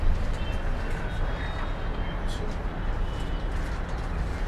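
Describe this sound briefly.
Outdoor city ambience: a steady low rumble with a few faint, brief bird chirps.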